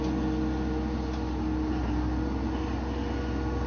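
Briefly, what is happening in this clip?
Komatsu D58E crawler bulldozer's diesel engine running loudly as the machine works.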